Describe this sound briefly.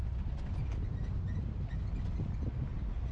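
Ford Ranchero pickup coasting downhill on a mountain road: a steady low rumble of the moving vehicle, road and wind noise, with a few faint ticks.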